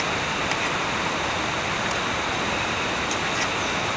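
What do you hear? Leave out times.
Steady rush of river water flowing. Over it run a thin steady high tone and a few faint scattered clicks.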